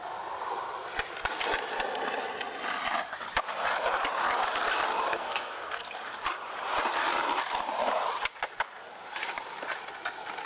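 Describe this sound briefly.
Skateboard wheels rolling on concrete, swelling louder several times as boards pass close, with sharp clacks of boards hitting the ground.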